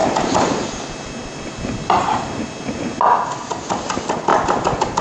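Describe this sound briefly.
Chef's knife dicing pickled ginger on a wooden cutting board.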